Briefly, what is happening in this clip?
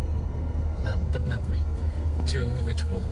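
Steady low rumble of a car cabin while driving slowly over a rough dirt road.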